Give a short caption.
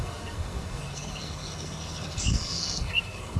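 Golden-headed cisticola singing.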